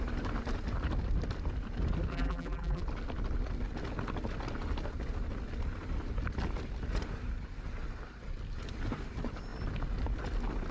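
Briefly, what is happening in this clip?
Mountain bike descending a rough, stony track: tyres crunching over loose rock, with constant knocks and rattles from the bike as it is pounded over the stones, over a low wind rumble on the camera's microphone.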